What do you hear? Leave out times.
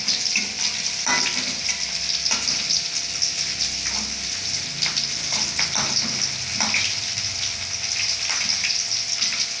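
Spice mix of chopped chilies and aromatics sizzling steadily in hot oil in a small wok, with frequent short clicks and scrapes as a metal spatula stirs it against the pan.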